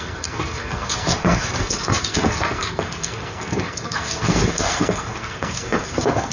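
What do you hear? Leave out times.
Two dogs play-wrestling on foam floor mats: irregular scuffling and paw thumps with short dog vocal sounds now and then.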